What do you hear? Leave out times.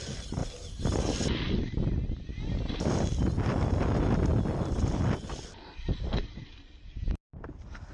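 Wind buffeting the microphone of a bike-mounted action camera and tyres rolling on the asphalt of a pump track, a loud rumble that surges and eases as the bike pumps through the rollers and berms.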